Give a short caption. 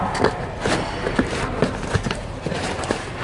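Plastic bag wrapping and cardboard parts boxes being handled.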